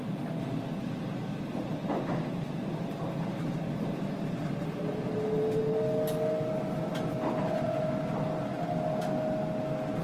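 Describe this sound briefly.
Stockholm metro C20 train running along the track, a steady rumble with a few sharp clicks.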